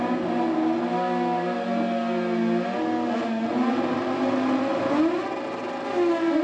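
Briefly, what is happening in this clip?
Drag-racing engines: a naturally aspirated rotary-engined Toyota Starlet and a piston-engined rival revving at the starting line.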